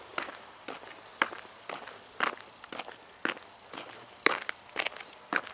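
Footsteps of someone walking at an even pace: a sharper step about once a second, with lighter steps between.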